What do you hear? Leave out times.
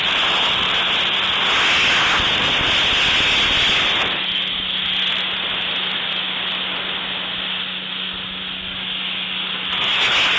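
Vapour blasting gun spraying a loud, steady hiss of air and water-borne abrasive onto metal brake parts, with a steady low hum underneath.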